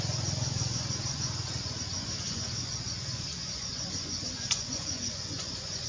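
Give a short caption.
Insects chirring in a fast, even pulse over a steady low rumble.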